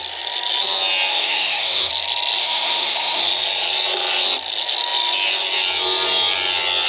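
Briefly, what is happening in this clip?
Random orbital sander running steadily with a constant motor whine as it sands the edges of stacked plywood pieces, the noise dipping briefly a few times as the sander shifts along the wood.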